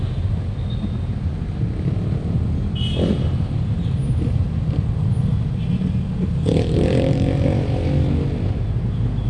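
City street traffic: a steady low rumble of passing vehicles. A brief higher sound comes about a third of the way in, and a little past halfway a louder vehicle passes with a pitched engine note lasting over a second.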